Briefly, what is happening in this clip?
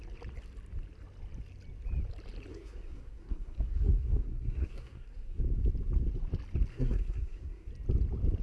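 Irregular low buffeting and water noise around an inflatable canoe on a choppy river.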